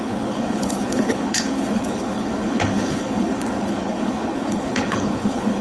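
A handful of light clicks and taps from a rubber stamp being handled and pressed onto an ink pad, over a steady low hum.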